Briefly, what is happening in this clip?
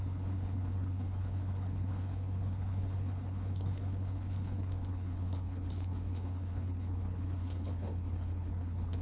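Ford F-150 pickup's engine and exhaust drone heard from inside the cab while cruising, a steady low hum.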